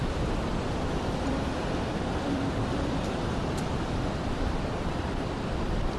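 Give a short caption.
Steady rush of ocean surf and wind, with wind rumbling heavily on the microphone.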